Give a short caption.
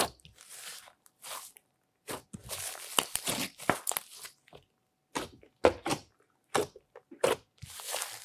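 A large lump of glittery slime, mixed with clay, being squeezed, folded and pressed by hand: clusters of sharp sticky pops and crackles in irregular bursts.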